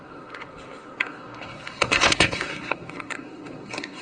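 Sharp plastic and metal clicks and knocks from a DB9 serial cable connector and USB-to-serial adapter being pushed together and handled, with a loud cluster of clicks in the middle, over a faint steady hum.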